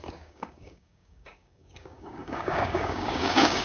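Light taps and clicks of a bag being handled, then, about two and a half seconds in, a loud rustling handling noise that builds toward the end as the backpack and the recording phone are moved about.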